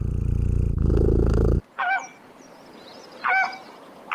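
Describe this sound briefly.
A domestic cat purring with a low steady rumble.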